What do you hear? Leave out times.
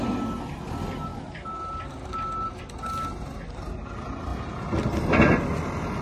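Shanmon 388H backhoe loader's diesel engine running as it drives.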